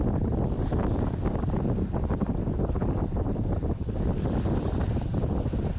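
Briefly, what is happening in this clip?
Strong wind buffeting the microphone, loud and steady, over waves washing against the jetty's rocks.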